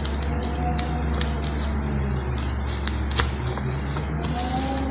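Utility knife cutting through a brown paper envelope, with light paper crackling and scattered small clicks; one sharper click about three and a half seconds in. A steady low hum runs underneath.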